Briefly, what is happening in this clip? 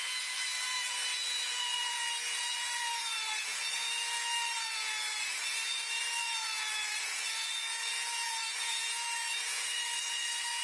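Electric trim router running at full speed, its bit cutting into a wooden board. There is a steady high whine over a hiss of chipping wood, and the whine wavers and dips in pitch several times as the router is pushed through the cut.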